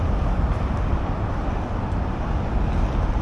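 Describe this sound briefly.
Steady city street noise: a low traffic rumble mixed with wind on the microphone.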